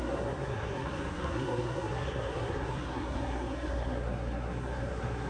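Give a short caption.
Kobelco SK200 crawler excavator's diesel engine running steadily under working load as it digs and slews. A hydraulic whine rises in and out with the arm and bucket movements.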